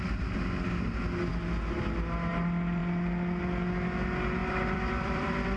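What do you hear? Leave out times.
UCAR race car's engine at racing speed, heard on board: the revs climb steadily along each straight and drop off sharply into each turn.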